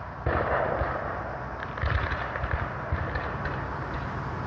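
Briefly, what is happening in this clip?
Scattered black-powder gunfire from blank-firing Civil War reenactment guns: a run of sharp shots.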